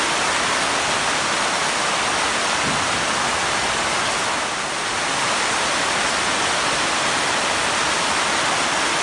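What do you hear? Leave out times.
Very heavy rain pouring steadily onto banana plants and the trees around them, an even, dense hiss of water striking broad leaves.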